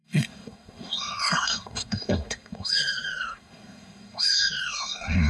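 Several 25-day-old kittens mewing: three or four high cries that rise and then fall, some overlapping. A sharp knock comes about half a second in, and a low thump near the end.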